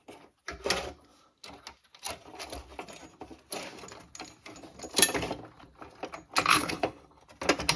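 Steel lifting chain links clinking and rattling irregularly as they are handled and positioned, with a few louder clanks of metal on metal.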